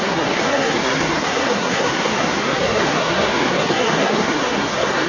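Steady, even wash of sea surf on a rocky boulder shore, with no separate wave crashes standing out.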